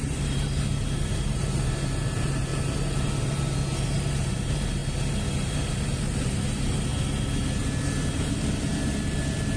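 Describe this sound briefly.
Helicopter in steady forward flight, heard from inside the cabin: a loud, unbroken engine and rotor drone with a strong low hum and a thin high whine.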